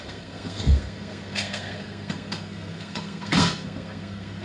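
A few short clicks and knocks: a dull thump about a second in and a louder, sharper knock about three and a half seconds in, over a faint steady low hum.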